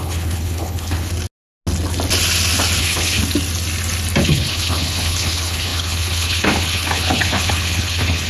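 Butter sizzling steadily in a hot frying pan as a roux is started, with a few light clicks about midway and near the end. The sound drops out briefly about a second in.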